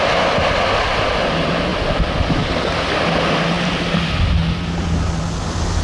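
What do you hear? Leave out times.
Wind buffeting the microphone over surf breaking on a beach.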